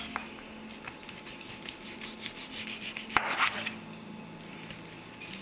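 A large kitchen knife saws back and forth through a firm, chilled rolled pork belly on a wooden cutting board: a run of quick rasping strokes, with the blade meeting the board. The strongest stroke comes about three and a half seconds in.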